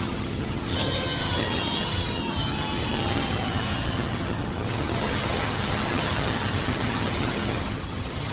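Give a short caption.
Two long casts with a Zziplex M427SU surf casting rod: each starts with a sharp swish as the rod is swung through.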